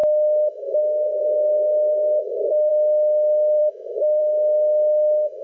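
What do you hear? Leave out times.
Shortwave receiver audio from an HF transceiver tuned to 30 m CW through a narrow filter: steady band hiss with a single Morse tone keyed on and off in about five long dashes.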